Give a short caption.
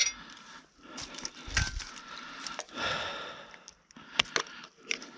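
Hands working at a trail camera strapped to a tree: irregular clicks and clinks of keys, the cable lock and the camera's plastic case and latches, mixed with rustling of dry leaves and twigs.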